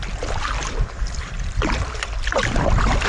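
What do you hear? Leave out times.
Dolphins surfacing close beside a kayak and blowing, with several short, sharp puffs of breath, over sea water lapping and splashing against the hull.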